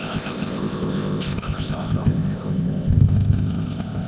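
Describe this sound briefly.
Go-kart engine running under throttle as the kart laps the track, its pitch wavering up and down through the corners.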